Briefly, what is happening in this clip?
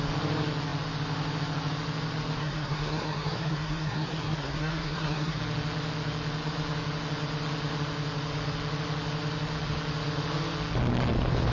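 Camera drone's propellers and motors humming steadily at a fixed pitch.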